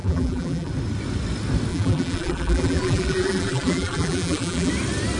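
Elevated electric railway train running by with a low rumble, a faint rising motor whine and thin wheel squeals about two to four seconds in.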